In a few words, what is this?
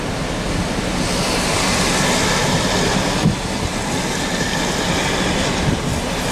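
wind and waves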